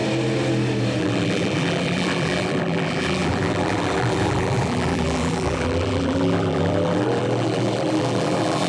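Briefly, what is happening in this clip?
Crate late model dirt-track race car's V8 at full race speed on a qualifying lap. The engine pitch climbs and falls again and again as it revs through the straights and backs off for the turns.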